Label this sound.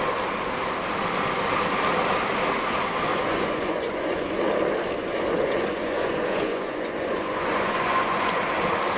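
motor vehicle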